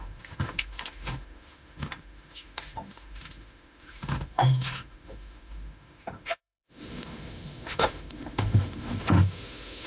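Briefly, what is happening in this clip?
Scattered small clicks, knocks and rattles of hands working a rubber hose coupling and its metal hose clamps in a marine engine bay.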